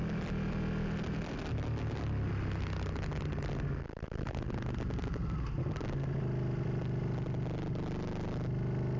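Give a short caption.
Ducati Panigale 959's L-twin engine running under load, heard from the bike itself, its pitch stepping with gear changes.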